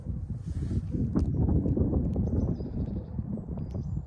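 Wind buffeting the microphone: a steady, uneven low rumble, with one sharp click a little over a second in.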